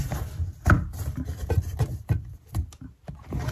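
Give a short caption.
Plumbing fittings handled under a ceramic basin: a braided stainless flexible tap connector is screwed onto the tap tail and its push-fit end is worked onto a copper pipe.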